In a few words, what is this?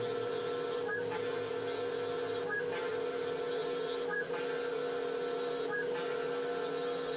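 CNC mill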